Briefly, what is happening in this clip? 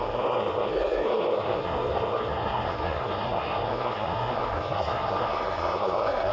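Nagoya Municipal Subway N3000 series train accelerating, heard from inside the car: the traction motors and inverter give several tones that rise steadily in pitch over the rolling noise of the wheels, growing gradually louder.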